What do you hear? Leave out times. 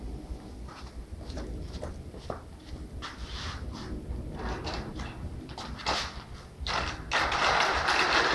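Clicks and knocks of a fabric-covered stage-set panel being handled.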